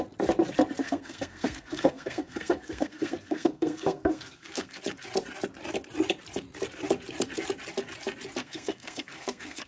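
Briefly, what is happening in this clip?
Wooden pestle (tapoli) grinding onions against a grooved earthenware grinding bowl (asanka): a rapid, steady scraping and knocking of wood on clay.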